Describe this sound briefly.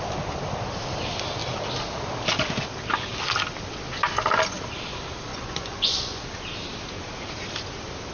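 A small kindling campfire burning.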